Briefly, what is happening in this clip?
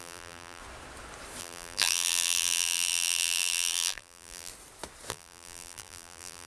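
Power drill boring an injection hole into the main stem of a Rhododendron ponticum bush near its base, ahead of herbicide stem treatment.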